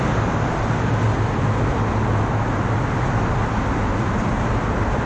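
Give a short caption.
Steady road traffic noise, a continuous rumble and hiss heard from underneath a concrete road bridge.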